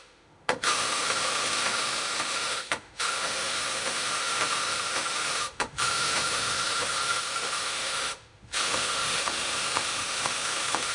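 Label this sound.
impact wrench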